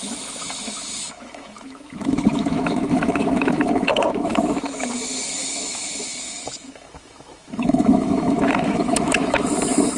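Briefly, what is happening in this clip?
Scuba diver breathing underwater through a regulator: a hiss on each inhale.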